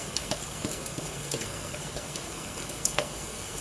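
Rendang spice paste cooking in oil in a wok: a faint steady sizzle with scattered small pops and ticks, several near the start and a couple about three seconds in.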